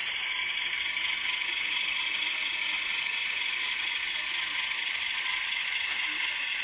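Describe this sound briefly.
HO-scale BLI Trackmobile rail car mover model running along the track, with a steady mechanical rattle from its motor, gearing and onboard sound-decoder speaker.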